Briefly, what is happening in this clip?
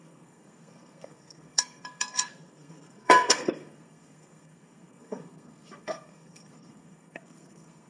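Metal pots, pans and scrap parts being handled on a workbench.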